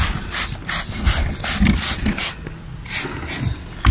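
Hand-held plastic trigger spray bottle squeezed again and again, giving short hissing squirts about three or four a second, with a brief pause a little past halfway.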